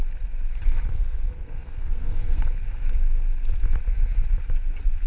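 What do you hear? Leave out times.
Wind rumbling on the microphone of a handlebar-mounted action camera during a fast mountain-bike descent, with the tyres rolling on a dirt trail and the bike rattling and knocking over bumps throughout.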